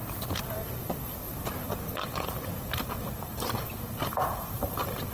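Footsteps on a rocky dirt trail: uneven knocks and crunches of shoes on loose stones, roughly two a second.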